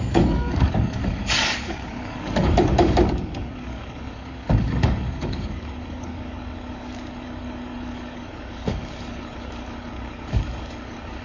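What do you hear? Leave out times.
Mack LEU garbage truck's diesel engine idling while stopped.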